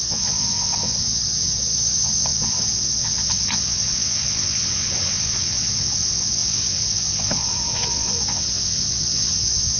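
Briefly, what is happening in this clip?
Steady, high-pitched drone of an insect chorus.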